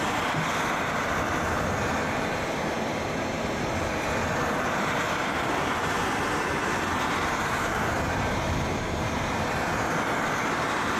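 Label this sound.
heat gun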